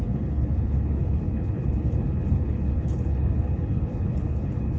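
Cabin noise inside an Airbus A320 climbing after takeoff: a steady, loud rumble of the jet engines and rushing air, with a faint steady whine above it.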